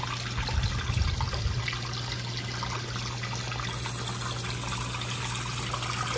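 Water from a Fluval 307 canister filter's outlet nozzle pouring and splashing steadily into an aquarium, at full flow through new, unclogged filter media, over a low steady hum.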